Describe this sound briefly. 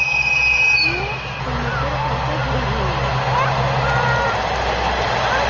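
SL Ginga steam train (C58-class steam locomotive with KiHa 141 series coaches) passing close by, with a steady run of wheel-and-rail noise and rhythmic clatter over the rail joints.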